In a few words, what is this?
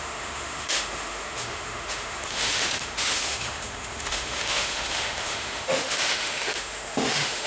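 knock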